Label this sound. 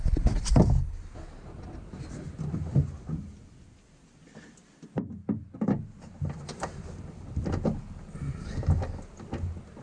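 hand tools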